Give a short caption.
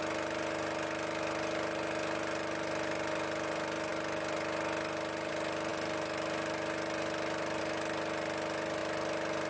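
Small passenger boat's engine running steadily at an even, unchanging pitch, heard from aboard the boat.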